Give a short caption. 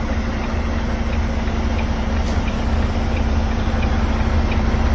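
Volvo semi-truck's diesel engine idling steadily, heard from inside the cab.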